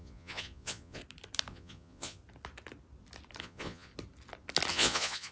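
Clear plastic bag crinkling as it is handled, packed with many small sealed packets of resin diamond-painting drills. Scattered light crackles that turn denser and louder about four and a half seconds in.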